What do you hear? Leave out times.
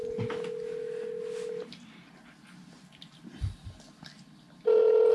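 Phone-call ringback tone coming from an iPhone XS Max's speaker while it calls Verizon's 611 line.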